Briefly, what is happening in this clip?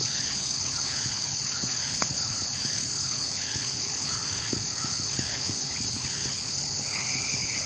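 A steady, high insect chorus buzzing without a break, with faint chirps and small clicks.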